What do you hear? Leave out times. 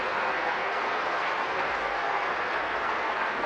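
A large audience applauding, a steady dense clapping that holds at one level throughout.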